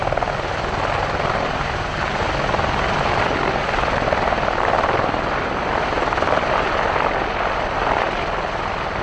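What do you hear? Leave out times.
AH-64 Apache attack helicopter running its rotors and twin turboshaft engines as it lifts off and hovers low, a loud steady rotor and turbine noise.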